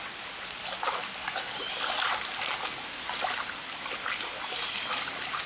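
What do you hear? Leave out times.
A dog splashing in shallow creek water as it digs at the bottom with its paws and nose, in irregular short splashes that come in clusters. Behind it runs a steady high-pitched drone of insects.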